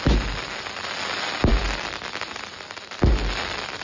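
A 16-shot fireworks cake firing: three loud bangs about a second and a half apart, with a crackling hiss of burning stars between them.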